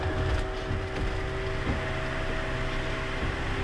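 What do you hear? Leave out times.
Bells 4000 firewood processor's engine and hydraulics running steadily, heard from inside the operator's cab: a constant low drone with a steady whine over it.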